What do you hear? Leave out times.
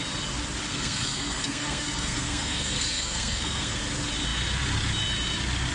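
Steady industrial machine noise with a constant hum, from the gas-fired tilting aluminum crucible furnace equipment as it pours and tilts back. A few knocks and clanks break through.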